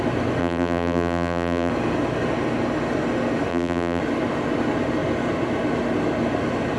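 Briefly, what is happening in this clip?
Microwave oven running: a steady low hum with the whir of its fan, heating the Peeps inside.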